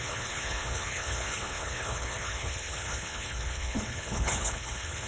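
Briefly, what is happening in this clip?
Raw marinated chicken pieces sizzling steadily in hot olive oil in a skillet, just added to the pan.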